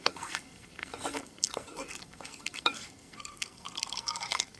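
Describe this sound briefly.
Close-miked eating sounds: wet chewing and mouth clicks over mouthfuls of abura soba noodles mixed with rice, with a wooden spoon working in a ceramic bowl.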